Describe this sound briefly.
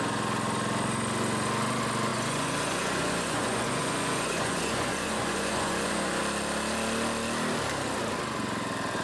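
Small single-cylinder 7 hp 209cc four-stroke OHV engine running on a go-kart.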